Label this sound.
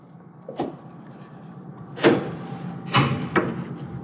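cabinet handling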